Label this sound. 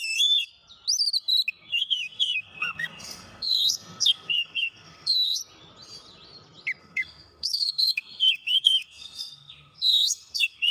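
magpie-robin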